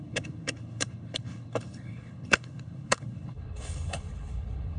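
Hand hoe chopping into dry, stony soil: quick sharp strikes about three a second, the last two the loudest. About three and a half seconds in, the strikes stop and a low steady rumble takes over.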